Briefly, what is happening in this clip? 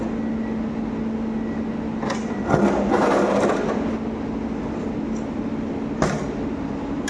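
Steady hum of a standing electric train, with scattered knocks and clanks as a folding wheelchair boarding ramp is handled at the carriage door and laid out onto the platform.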